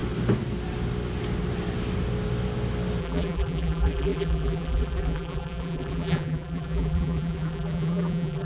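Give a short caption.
Steady machine hum with a few sharp knocks scattered through it.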